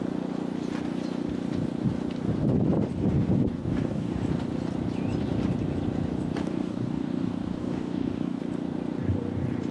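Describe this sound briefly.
A steady low hum under quiet open-air ambience.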